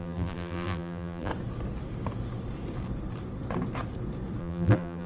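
Table knife spreading processed cheese spread on toast: a few short scrapes and light knocks, the sharpest about five seconds in, over a low steady hum.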